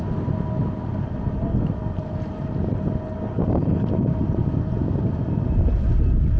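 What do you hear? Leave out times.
Passenger ferry's engine droning steadily with a faint constant whine, under wind buffeting the microphone.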